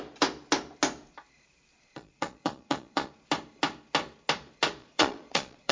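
Hammer driving nails into wooden boards: quick, even strikes, about three to four a second, with a short pause about one and a half seconds in before the hammering resumes.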